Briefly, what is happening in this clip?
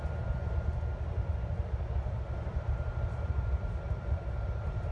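Scania N250UD double-decker bus with a five-cylinder diesel, heard from the upper deck while cruising steadily at speed. A constant heavy low rumble of engine and road noise runs under a faint steady whine.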